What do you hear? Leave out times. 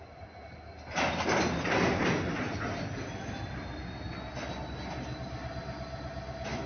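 Petroleum tank wagons of a long goods train rolling past on the track.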